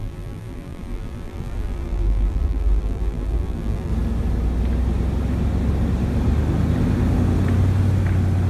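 Car engine running with a steady low hum, getting louder about two seconds in and then holding level.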